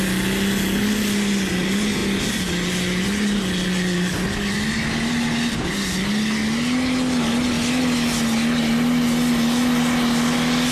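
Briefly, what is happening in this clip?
Pro Stock pulling tractor's turbocharged diesel engine running flat out under load as it drags a weight-transfer sled, heard from on the sled.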